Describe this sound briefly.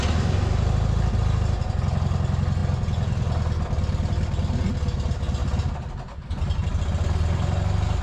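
Fiat 126p's 600 air-cooled two-cylinder engine catches and runs at idle with a steady low pulsing beat, the car having refused to start before.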